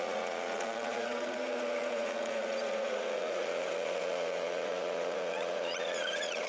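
Engine of the moving vehicle, heard from on board, running with a steady drone that rises slightly in pitch and then settles. Near the end, a few short high squeaks.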